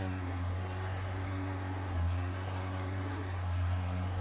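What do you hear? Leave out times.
Diesel engine of a Neuson Ecotec 242 HVT tracked harvester running steadily as its crane and harvester head work. The engine note dips briefly in pitch a few times.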